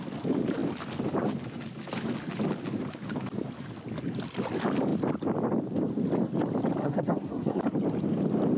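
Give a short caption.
Strong gusting wind buffeting the microphone, surging and easing, over water sloshing around a kayak out on open, choppy water.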